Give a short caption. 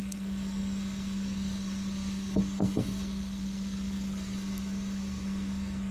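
A steady machine hum at one low pitch runs under a low rumble.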